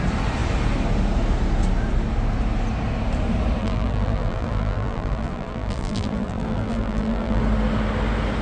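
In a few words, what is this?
vehicle engine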